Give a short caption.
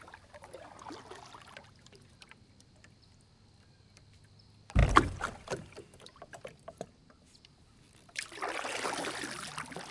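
Kayak paddle strokes.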